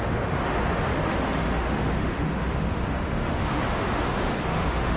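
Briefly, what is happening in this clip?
Wind buffeting the microphone with a low rumble that swells and eases, over sea water sloshing and lapping around a sea kayak, with a few brief paddle splashes.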